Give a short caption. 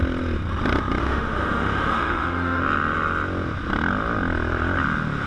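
Racing ATV engine heard from on board, revving hard and falling back again and again as the rider works the throttle and gears around the dirt track.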